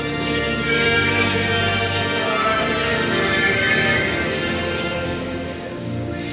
Fragment of a mass in de Cathédrale de Notre Dame (3). Binaural recording.